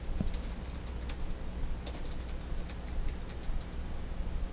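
Typing on a computer keyboard: short runs of quick keystrokes with brief pauses between them, as a name is typed into a text field.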